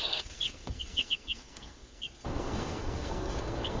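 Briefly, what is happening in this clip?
Outdoor field ambience: small birds give short high chirps over a low rumble of wind on the microphone.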